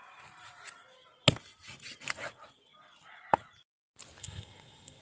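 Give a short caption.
Cleaver chopping raw chicken on a wooden chopping block.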